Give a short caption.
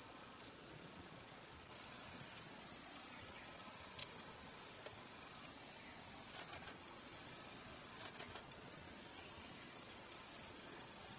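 Insects calling: a steady high-pitched drone.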